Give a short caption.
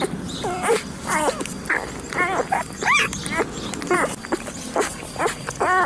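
Newborn puppies, their eyes not yet open, whimpering and squealing over and over in short, high cries that rise and fall.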